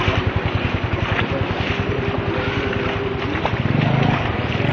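Small engine running steadily at low speed with a fast, even low chugging pulse.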